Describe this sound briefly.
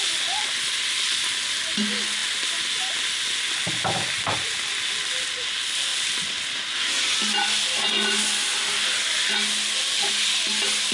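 Cubed meat sizzling as it drops into hot oil in a cast-iron pot: a steady frying hiss that starts suddenly, with scattered pops. Later a utensil stirs the meat, and the sizzle grows louder with clicks against the pot.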